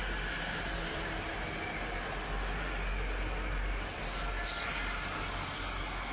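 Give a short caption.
Passenger train running, heard from inside the carriage: a steady rumble of wheels on rail with a few brief sharper sounds along the way.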